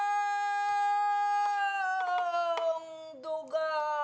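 A woman singing pansori, holding one long full-voiced note steady for about two seconds. The note then sags slowly in pitch and wavers before she starts a new phrase near the end.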